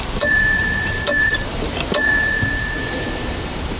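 Toy doorbell of a vintage Fisher-Price Play Family House dinging three times, each small metallic ding ringing on briefly and fading.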